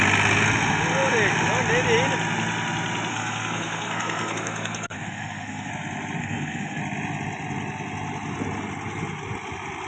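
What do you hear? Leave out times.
Massey Ferguson 260 tractor's three-cylinder diesel engine running under load, working in deep mud.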